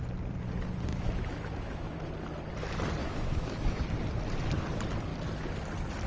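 Sea water lapping against the rocks and wind on the microphone, over the steady low hum of a distant boat engine; the rush of wind and water grows louder about two and a half seconds in, with a few scattered clicks.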